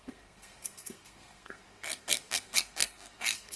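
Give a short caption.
Haircut scissors snipping close to the microphone in irregular runs of crisp snips.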